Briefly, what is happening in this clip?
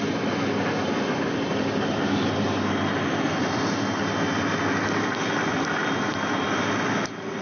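Fendt tractor's diesel engine working steadily under load while powering a stone crusher, with the grinding noise of stone being crushed on the track.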